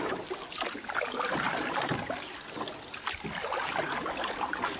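Water lapping and slapping against the hull of a small boat on choppy water, with a scatter of small splashes and a couple of sharp knocks about two and three seconds in. No engine is running.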